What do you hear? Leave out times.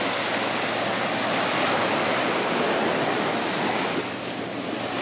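Sea surf washing steadily onto a beach, with wind on the microphone.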